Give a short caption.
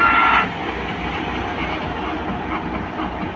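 Hyundai wheeled excavator's diesel engine running steadily as it digs and dumps sand.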